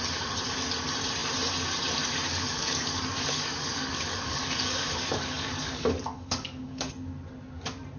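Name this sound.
water tap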